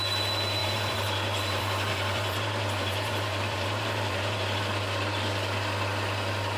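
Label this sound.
metal lathe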